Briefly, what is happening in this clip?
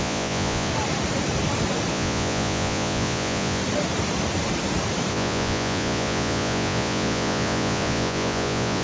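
Amicalola Falls, a 729-foot cascading waterfall, rushing steadily: an even, unbroken noise of falling water.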